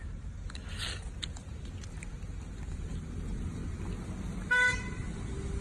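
A single short vehicle horn toot about four and a half seconds in, one flat, steady note, over a steady low background rumble.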